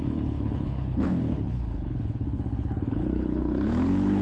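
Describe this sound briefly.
Yamaha Raptor 700 quad's single-cylinder engine, with a Yoshimura exhaust, being ridden along a street: it accelerates, climbs in pitch and drops back again and again as he shifts and slows, with a few knocks and rattles from the machine.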